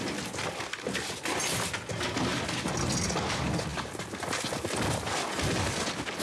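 A physical fight: a dense, continuous run of knocks, thuds and scuffling, with wood cracking and splintering.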